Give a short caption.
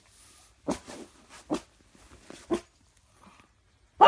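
A pug barking.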